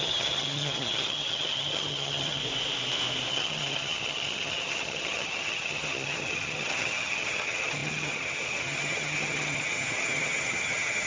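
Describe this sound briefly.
Phantom Fireworks H-131A Smokeless Celebration Candle, a sparkler cake fountain, burning with a steady spraying hiss.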